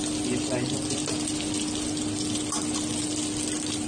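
Potato pinwheels sizzling and crackling as they fry in hot oil in an aluminium wok, with clicks of a metal spatula against the pan as they are turned, one sharper than the rest about two-thirds through. A steady hum runs underneath.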